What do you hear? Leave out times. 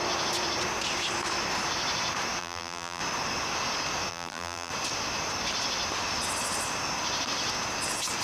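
Tennis balls being struck by rackets and bouncing on the court in a rally.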